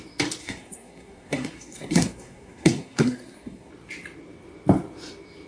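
Eating sounds close to the microphone: a person chewing rice and dried salted fish eaten by hand, with about seven short, sharp mouth smacks at irregular intervals.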